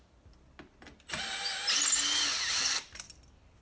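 Cordless drill-driver backing a screw out of a door jamb's metal latch strike plate: one run of about a second and a half starting just over a second in, the motor pitch stepping up partway through.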